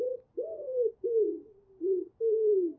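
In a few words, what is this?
animal calls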